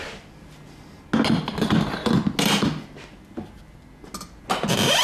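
Barber chair being tilted back. About one and a half seconds in there is a burst of rustling and clattering as the chair and cape are handled; near the end comes a loud hiss with a creaking, sweeping squeal from the chair's recline mechanism.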